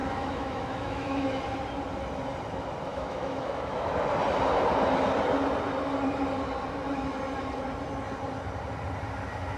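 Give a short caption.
Wheels of a long intermodal container freight train's flat wagons running past at speed: a continuous rumble that swells and eases as wagons go by.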